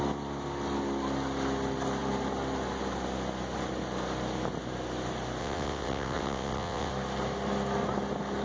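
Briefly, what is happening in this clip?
Outboard motor of a coaching launch running at steady speed.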